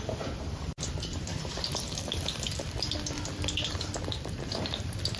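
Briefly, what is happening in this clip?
Besan-battered jackfruit cutlets deep-frying in hot refined oil in an aluminium kadai.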